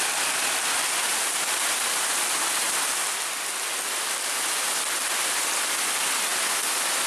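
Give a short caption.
Heavy downpour: a steady, dense rush of rain on the road and surroundings. Buses running and passing are faint beneath it.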